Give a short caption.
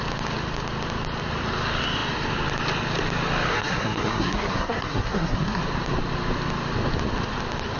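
Motorcycle riding through city traffic: steady wind noise on the microphone over the engine and road traffic noise.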